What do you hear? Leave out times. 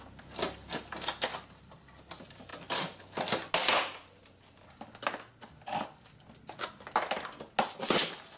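Irregular clicks, knocks and rattles of a thin aluminium TV bezel frame being worked loose and lifted off an LCD panel assembly by hand.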